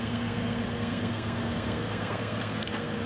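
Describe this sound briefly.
CAT 320C hydraulic excavator's diesel engine running steadily.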